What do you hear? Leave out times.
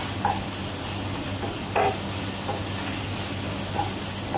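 Wooden spoon stirring ground meat in a frying pan, with a few short knocks of the spoon against the pan.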